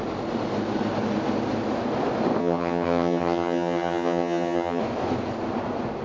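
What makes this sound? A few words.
motorcycle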